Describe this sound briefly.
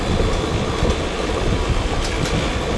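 Motorcycle engine running under way, with wind rushing over the microphone.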